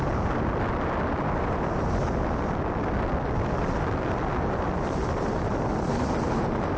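Steady wind rush on the microphone, mixed with water rushing along the hull of a moving boat.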